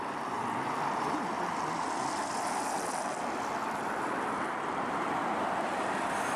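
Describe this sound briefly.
Road traffic: cars and a van passing on a city street, a steady wash of engine and tyre noise.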